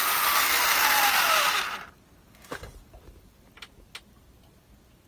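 Jouef H0 SNCF 150 X model steam locomotive running on the track: a steady whir of its small electric motor and wheels, with a whine that falls in pitch as it slows, stopping suddenly about one and a half seconds in. A few faint clicks follow.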